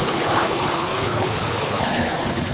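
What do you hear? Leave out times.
Several demolition derby car engines revving and labouring together, their pitches rising and falling over a thick roar of noise.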